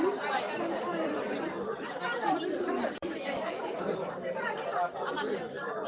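Indistinct chatter of many people talking at once, with no single voice clear. The sound briefly cuts out a little after three seconds.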